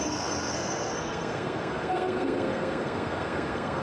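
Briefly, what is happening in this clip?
Hokuriku Shinkansen train pulling in alongside the platform and slowing to a stop.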